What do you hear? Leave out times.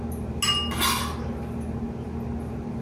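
Kitchen knife on a wooden cutting board while cutting up hard-boiled eggs: a few faint knocks and clinks.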